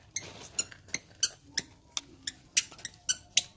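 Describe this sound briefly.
Steel knife cutting a slab of setting peanut chikki in a glazed clay bowl: a quick series of sharp squeaky scrapes and cracks as the blade presses through and grates on the bowl.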